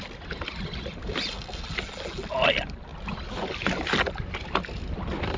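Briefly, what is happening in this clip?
Wind buffeting the microphone over a steady low rumble, with irregular slaps of choppy water against the jetski's hull.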